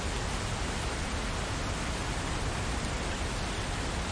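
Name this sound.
rain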